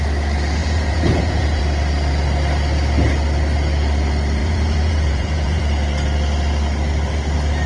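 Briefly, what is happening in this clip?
Heavy diesel engine of a John Deere 9520R tractor running with a deep, steady drone.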